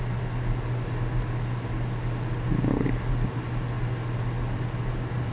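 Steady low hum of room tone with faint soft scraping of a steel palette knife mixing oil paint on a paper palette, and a brief soft sound about halfway.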